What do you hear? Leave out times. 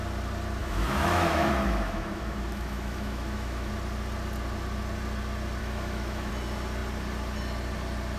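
A 2006 VW Golf TDI's 1.9-litre BEW four-cylinder turbodiesel idling steadily at a little under 1000 rpm.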